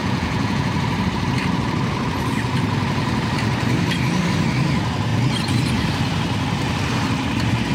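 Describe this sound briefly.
Motorcycle engines running at low speed in a slow-moving group.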